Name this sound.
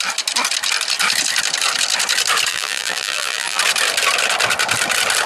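rattle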